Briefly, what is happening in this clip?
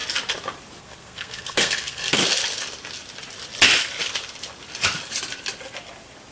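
Tin-on-tin cocktail shaker full of ice being struck sharply to break the seal after shaking. There are about half a dozen sharp knocks at irregular intervals.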